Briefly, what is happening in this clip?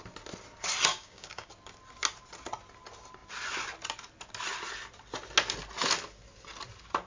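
Cardboard box and clear plastic tray of a pair of earphones handled and opened by hand.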